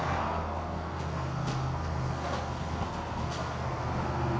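An engine idling steadily, its low hum shifting slightly in pitch about a second in, with a few light crunches like footsteps on gravel.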